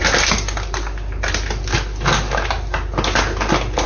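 Paper flour bag rustling as flour is scooped out of it by hand, heard as a series of short, irregular scuffs and light taps.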